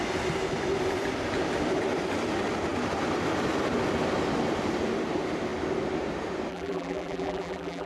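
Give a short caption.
A diesel HST with Class 43 power cars passing at speed.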